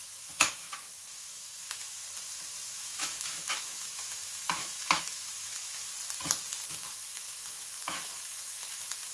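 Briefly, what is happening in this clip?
Diced red onion sizzling in a frying pan as the pan heats up: a steady hiss that grows louder.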